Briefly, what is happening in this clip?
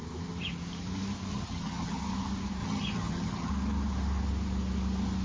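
A motor engine running steadily.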